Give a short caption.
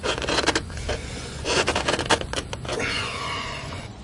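A new spin-on oil filter being screwed onto a Ford 3000 tractor engine by hand: rubbing and scraping of hands on the metal canister in short bursts, with scattered clicks.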